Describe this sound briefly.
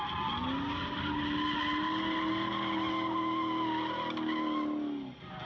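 Holden Commodore VE SS-V's V8 revved hard through a continuous drift, its note rising and falling with the throttle over steady tyre squeal.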